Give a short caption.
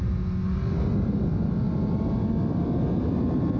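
Carbureted Yamaha YZF-R1's inline-four engine running hard under way.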